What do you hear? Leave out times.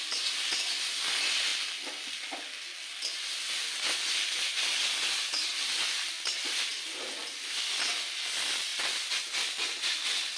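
Greens cooking in mustard-chilli paste sizzling in a metal kadai, with a spatula stirring and scraping the pan in many short clicks.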